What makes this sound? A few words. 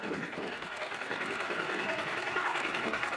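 tractor engine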